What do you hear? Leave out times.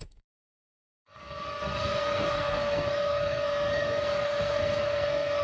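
C-5B Galaxy's TF39 turbofan engines running as the jet taxis.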